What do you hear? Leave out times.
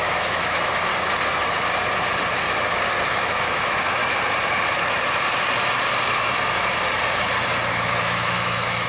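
New Holland 8080 combine harvester running steadily while cutting and threshing wheat.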